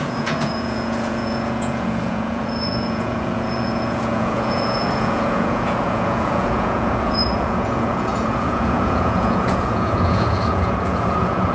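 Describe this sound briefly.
Ride noise inside a city tram in motion: a steady hum from the drive and rolling wheels on rails.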